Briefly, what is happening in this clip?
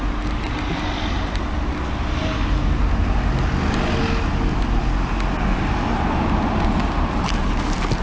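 Street traffic: a steady low rumble of road vehicles passing.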